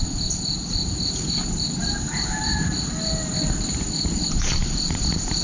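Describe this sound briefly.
Insects trilling steadily at two high pitches.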